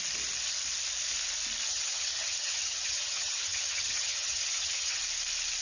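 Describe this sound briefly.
Tomato halves frying cut-side down in hot sausage fat in a cast-iron skillet.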